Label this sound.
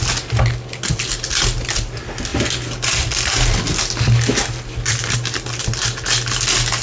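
foil wrapper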